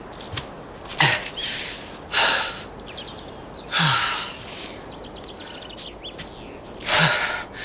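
A man breathing hard: a series of heavy, sighing breaths, about five of them, each a second or more apart, some with a short low voiced edge.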